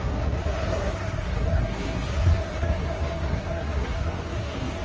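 Boat engines running steadily: a low rumble with a constant, unchanging hum over it.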